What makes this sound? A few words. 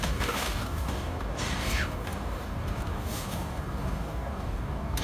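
fish splash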